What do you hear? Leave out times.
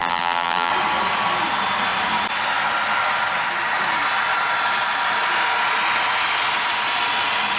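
Model trains running on a layout: a steady mechanical rush of model locomotives and freight cars rolling along the track, with a faint steady whine.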